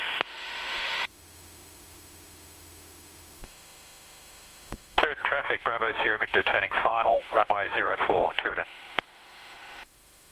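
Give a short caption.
Aircraft VHF radio heard through the headset intercom.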